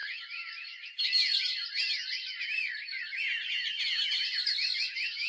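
Many small birds chirping and twittering at once: a dense, overlapping chorus of short, high, rising-and-falling chirps that grows fuller and louder about a second in.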